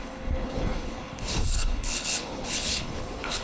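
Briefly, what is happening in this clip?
Flux-core arc welding with a Vulcan MigMax 215 running .035 wire.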